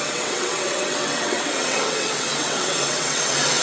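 Steady rushing background noise with a faint low hum running through it.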